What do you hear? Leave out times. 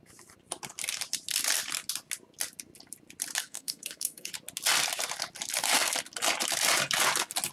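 A hockey card pack wrapper being torn open and crinkled by hand.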